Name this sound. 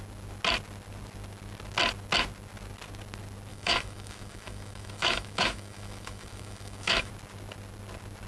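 loom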